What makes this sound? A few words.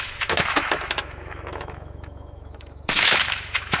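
rifle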